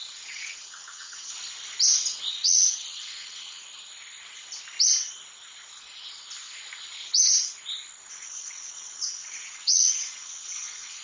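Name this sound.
bird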